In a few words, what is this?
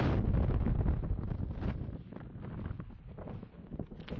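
wind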